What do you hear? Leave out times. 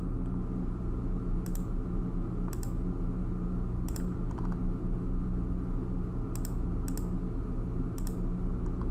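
Computer mouse clicking.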